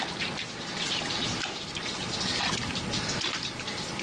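Wet raw alligator gar fillets being handled and laid out on a metal cleaning table: irregular wet slaps and squelches, several short ones spread through.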